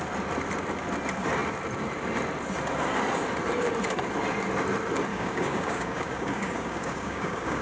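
Lada Niva driving along a rough, muddy dirt track, heard from inside the cabin: the engine runs with a steady low hum under dense road and body noise.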